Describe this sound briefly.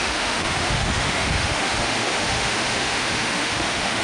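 Steady rush of falling water at the head of a high waterfall, with an uneven low rumble underneath.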